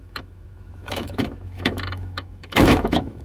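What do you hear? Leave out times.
Irregular plastic clicks, taps and rattles as the VW Touareg's climate control unit and its wiring connectors are handled and unplugged, with a screwdriver prying at a connector latch.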